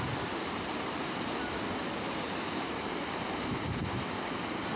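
Steady rush of river water cascading between large boulders, an even hiss. A brief low thump about four seconds in.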